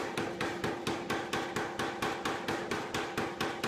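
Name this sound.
power hammer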